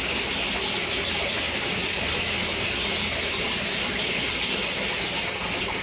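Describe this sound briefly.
Steady rush of running water from an aquarium's filtration, an even hiss-like gush that holds without a break.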